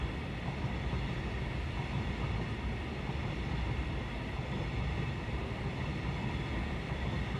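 Freight train of covered hopper wagons rolling past close by: a loud, steady rumble and rattle of wheels on the rails.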